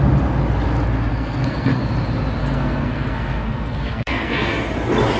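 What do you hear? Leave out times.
Jet airliner flying low overhead.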